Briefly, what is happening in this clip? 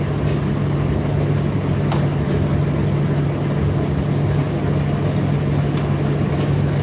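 Indesit IDC8T3 8 kg condenser tumble dryer running: a steady low motor and fan hum over the drum's rumble, with faint scattered clicks.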